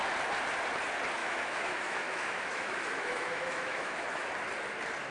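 A crowd of guests applauding, the clapping slowly dying down.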